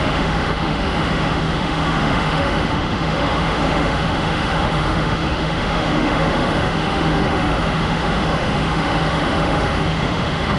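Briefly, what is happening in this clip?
Helicopter in flight: steady, loud engine and rotor noise with a constant low hum that does not change.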